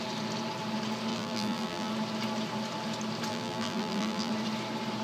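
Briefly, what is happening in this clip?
Chopped bacon sizzling steadily in its own rendered fat in a frying pan, with a steady low hum underneath.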